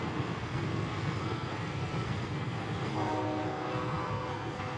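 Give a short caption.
A passenger train behind Pennsylvania Railroad EMD E8 diesel locomotives rumbling steadily across a steel truss bridge.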